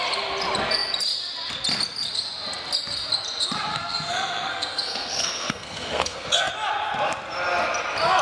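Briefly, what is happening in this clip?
A basketball being dribbled on a hardwood gym floor during a game, with players' and spectators' indistinct shouts and chatter throughout.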